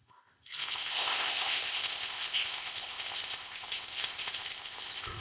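An upma tikki (semolina patty) put into hot oil in a shallow pan, the oil starting to sizzle suddenly under a second in and then sizzling steadily with a scatter of crackles as it shallow-fries.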